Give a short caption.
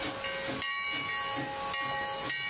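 Sierra Railway No. 3, a 4-6-0 steam locomotive.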